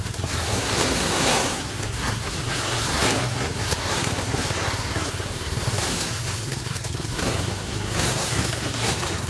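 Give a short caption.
Woven plastic sack and fresh tea leaves rustling as the leaves are packed into the sack by hand.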